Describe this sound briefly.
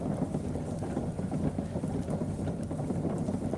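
Brewery ambience: brewing equipment gives a steady low hum under a dense, even rushing noise.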